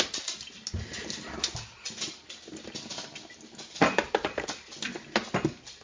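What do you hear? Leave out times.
A thin stream from a kitchen mixer tap trickles and splashes into a sink.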